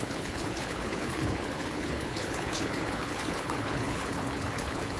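Steady rain falling on wet concrete pavement: a constant even hiss with scattered sharp drop ticks.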